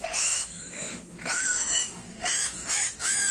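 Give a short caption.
Piglets squealing: a long series of short, loud, high-pitched squeals, one after another with brief gaps.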